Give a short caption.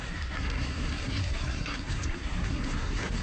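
Wind buffeting the microphone over the low, steady rumble of a mountain bike rolling fast down rough dirt trail, with a few sharp rattles from the bike.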